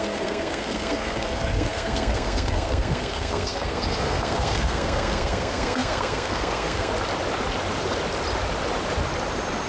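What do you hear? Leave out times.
Shallow river flowing and burbling over a pebble bed, a steady rush of water.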